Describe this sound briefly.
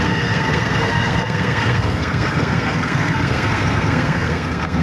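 A small vehicle running steadily as it drives along a street.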